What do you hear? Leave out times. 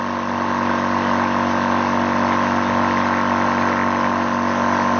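Small water-cooled high-pressure PCP air compressor running steadily with an even hum as it fills an air gun through its filling probe.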